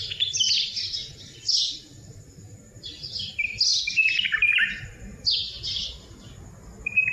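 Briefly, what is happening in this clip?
Small birds chirping and twittering in quick runs of short, high calls, with brief pauses between runs.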